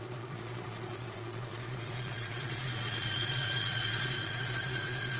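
Small power tool or machine motor running steadily at speed, with a low hum and a high whine that comes in about one and a half seconds in and grows slightly louder. It starts suddenly.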